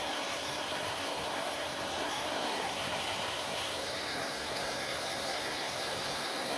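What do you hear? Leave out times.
Hand-held hair dryer running, blowing a steady rush of air with a faint hum as it dries wet hair.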